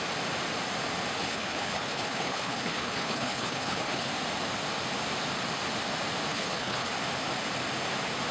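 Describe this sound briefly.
Waterfall cascading over rock ledges.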